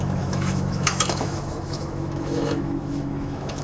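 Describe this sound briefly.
Metal clicks and clanks of a ramp-mounted machine gun being unpinned and swung on its mount, a few sharp knocks spread through, over a steady low hum of aircraft machinery.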